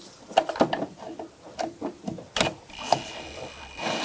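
A few light clicks and taps as the socket is fitted onto a worm-drive hose clamp, then, about two and a half seconds in, a cordless electric ratchet starts running with a steady high whine, loosening the clamp.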